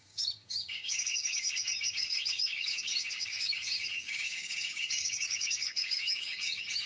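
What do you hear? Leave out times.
Busy, continuous chirping and twittering of small birds.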